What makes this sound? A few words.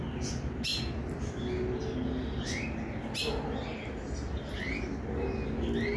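grosbeak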